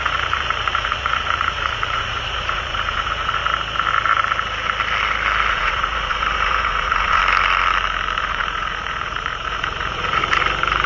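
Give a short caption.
Can-Am Spyder's engine running at road speed under a steady rush of wind and road noise.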